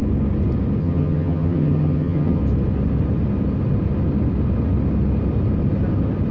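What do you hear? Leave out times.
Steady cabin noise of an Airbus A319-111 climbing after takeoff, heard inside the cabin by the wing: its CFM56-5B turbofan engines and the airflow make a deep, even rumble with faint steady tones above it.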